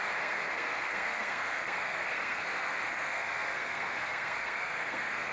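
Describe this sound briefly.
Steady, even hiss with no distinct events: the noise floor of old camcorder videotape audio.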